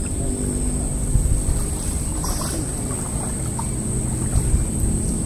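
Lagoon water lapping and sloshing in the shallows as people wade through it, over a steady low rumble, with a thin, steady high-pitched whine throughout.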